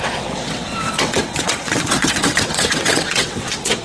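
Wheaten terrier pawing at a door to open it: a run of irregular sharp clicks and taps from claws and the door's latch, starting about a second in.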